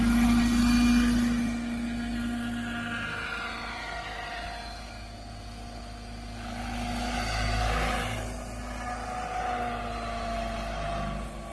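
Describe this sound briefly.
Align T-Rex 600 radio-controlled model helicopter in flight, a steady high rotor and motor whine with several pitched tones.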